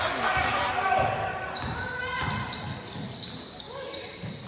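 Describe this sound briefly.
A basketball bouncing on a hardwood gym floor as it is dribbled up the court, a run of dull thuds, mixed with players and spectators calling out in the echoing gym.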